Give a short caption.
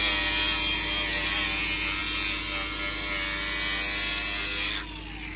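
Angle grinder cutting through a pipe.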